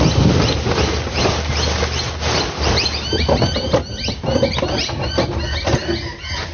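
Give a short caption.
Plastic rubbish bags rustling and crinkling while a litter-picker grabber tool pokes and knocks among them inside a metal dumpster, with frequent sharp clicks and many short, high squeaky chirps throughout.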